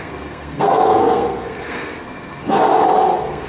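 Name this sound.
breathing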